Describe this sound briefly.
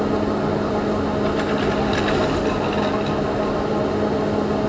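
Drive machinery of a Garaventa T-bar ski lift's bottom station running: a steady electric hum with a constant tone.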